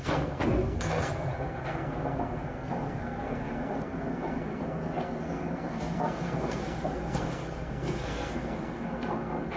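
Antique Otis traction elevator heard from inside the cab: a sharp thump about half a second in, then the steady low rumble and hum of the car running.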